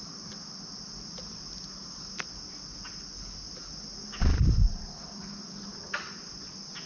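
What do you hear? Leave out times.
A steady high insect chorus of crickets or katydids, with a few sharp loud knocks and rustles from birds landing on and leaving a mesh tray feeder and pecking at the seed.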